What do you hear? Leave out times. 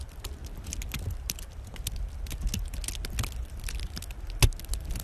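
Ice pellets ticking and crackling on frozen snow close by, a dense, irregular patter of sharp clicks over a low rumble.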